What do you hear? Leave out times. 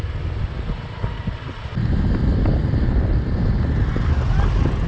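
Motorbike riding along a road.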